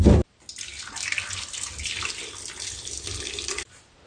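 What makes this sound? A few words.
food preparation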